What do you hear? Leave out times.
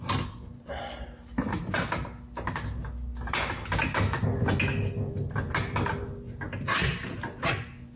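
Irregular metallic knocks and clunks as the rusty rear lower control arm of a 2013 Nissan Altima is wiggled back and forth by hand to work it apart from the suspension.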